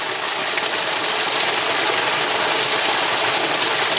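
Shallow irrigation-ditch water running over stones: a steady, rushing hiss that swells slightly over the first couple of seconds.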